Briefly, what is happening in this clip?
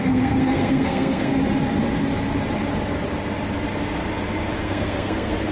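An InterCity 125 (Class 43 HST) with Paxman Valenta engines pulling away from the platform.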